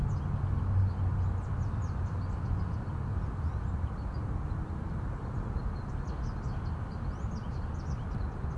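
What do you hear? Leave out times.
Outdoor field ambience: wind rumbling on the microphone, with faint bird chirps scattered through.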